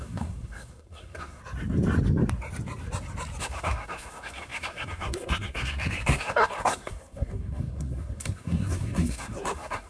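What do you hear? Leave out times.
A dog panting close by, open-mouthed after rough play, over a low rumble.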